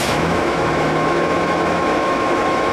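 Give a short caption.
Multipro 160A inverter welder in MMA (stick) mode with a 2 mm electrode, striking short arcs to tack 2 mm steel.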